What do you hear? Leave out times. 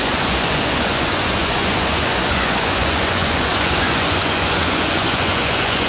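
Waterfall cascade pouring, a steady, even rush of falling water with no change in level.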